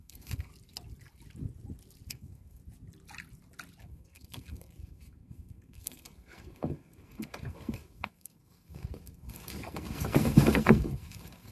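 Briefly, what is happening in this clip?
Water lapping and sloshing against the hull of a small wooden outrigger canoe, with scattered light knocks and clicks.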